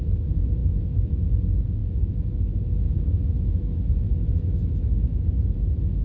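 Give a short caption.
Steady low rumble of an airliner's engines and airflow heard inside the cabin during the landing approach, with a faint steady hum throughout.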